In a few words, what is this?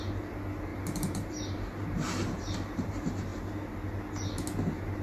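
computer clicks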